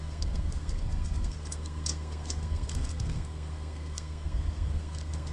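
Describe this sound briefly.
Computer keyboard keys and mouse buttons clicking: a scattering of light, irregular clicks over a steady low electrical hum.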